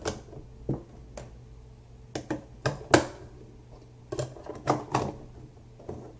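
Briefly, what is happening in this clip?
AA batteries being clicked into a plastic trail camera's battery compartment and its cover pressed shut.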